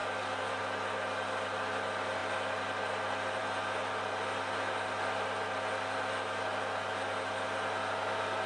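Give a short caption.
Metal lathe running at a steady speed, its motor and spindle giving an even hum with a steady whine.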